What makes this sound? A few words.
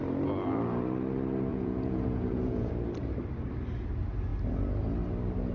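engine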